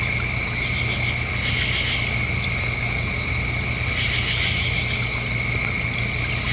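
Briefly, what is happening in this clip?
Night crickets and other insects chirping.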